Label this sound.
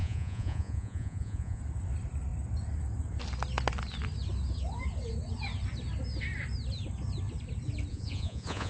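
chicken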